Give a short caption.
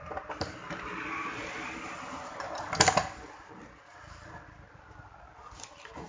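Handling noise from a TV circuit board and multimeter test probes.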